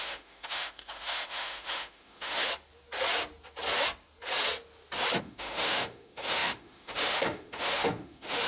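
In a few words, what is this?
scrub brush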